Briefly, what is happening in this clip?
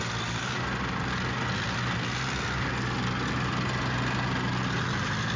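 Diesel engine of a tracked rice-hauling tractor running steadily at low revs as the machine creeps forward.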